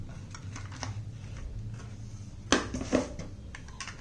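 Handling noises from taking a diecast metal toy car out of its cardboard box: scattered light clicks and rustling, with two sharp knocks a little under three seconds in.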